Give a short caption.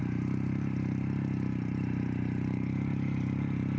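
Small petrol mini tiller's engine running steadily while its tines churn dry soil.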